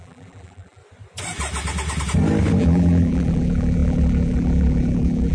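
Can-Am Maverick X3's turbocharged three-cylinder engine is cranked by its starter for about a second. It catches about two seconds in and settles into a steady idle.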